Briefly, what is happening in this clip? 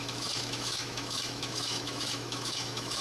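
Homemade soda-can gamma Stirling engine running.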